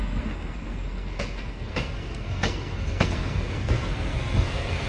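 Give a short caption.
Passenger train rumbling along the tracks, its wheels clacking over rail joints.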